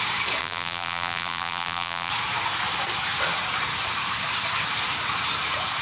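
Steady background hiss with a few light metallic clicks, two close together about half a second in and one more about two and a half seconds in: a hand screwdriver and small screws tapping on the metal top cover of an Ashley DLMS loudspeaker processor as the cover is screwed back on.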